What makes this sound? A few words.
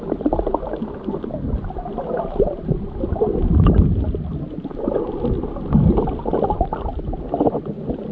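water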